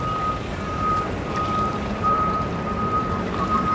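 A vehicle's reversing alarm beeping at an even rhythm: long, high, single-pitch beeps with short gaps, about one and a half a second, over a low background rumble.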